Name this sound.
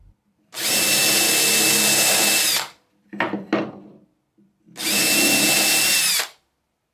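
cordless drill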